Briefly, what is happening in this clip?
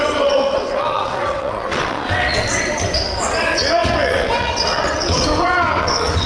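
Live basketball game in an echoing gym: the ball bouncing on the hardwood floor.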